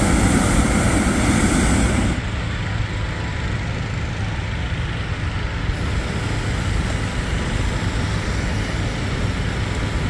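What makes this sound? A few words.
balloon burner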